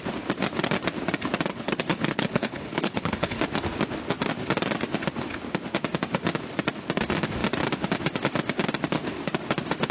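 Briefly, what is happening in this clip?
Professional aerial fireworks display: a dense, continuous barrage of shell bursts and crackling reports, the bangs coming too fast to count.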